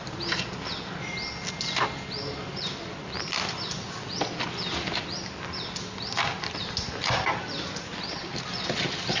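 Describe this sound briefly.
A kitchen knife cutting on a cutting board, giving a few irregular sharp knocks as it hits the board.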